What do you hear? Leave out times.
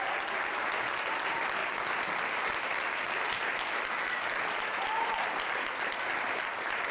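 Theatre audience applauding steadily, a dense patter of many hands clapping.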